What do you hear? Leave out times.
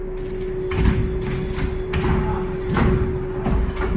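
Aluminium sewing frame being pushed by hand along the rails of a CNC sewing machine's frame changer, clattering and clunking several times as it slides. A steady machine hum runs underneath.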